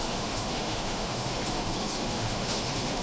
Cave Hill Mountain
I recorded this near a little water stream.